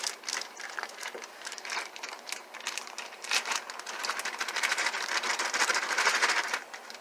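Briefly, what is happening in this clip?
Plastic ground-venison packaging crinkling and crackling as it is squeezed and handled to work the last meat out, in scattered crackles with a longer, louder spell of crinkling late on.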